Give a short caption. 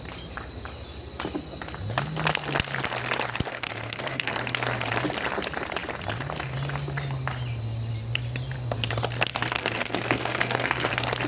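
Audience applauding, a dense patter of hand claps, over a steady low hum.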